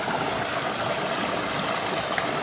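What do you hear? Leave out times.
Small rocky stream splashing down a little cascade into a pool.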